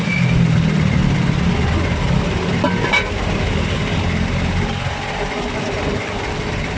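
Two sharp metallic clanks about three seconds in, as the large aluminium lid is set onto the stew pot, over a low, steady engine rumble.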